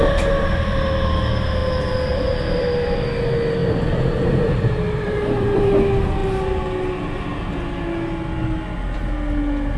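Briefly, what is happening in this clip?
Tokyu 5000 series train's Hitachi IGBT VVVF inverter and traction motors whining inside the car, several tones gliding steadily down in pitch as the train slows under braking, over the rumble of wheels on rail.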